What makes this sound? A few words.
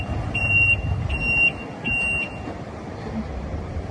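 backup alarm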